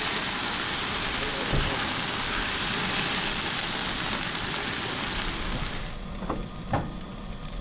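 Food frying with a steady, loud sizzle that cuts off abruptly about six seconds in, followed by a couple of faint clicks.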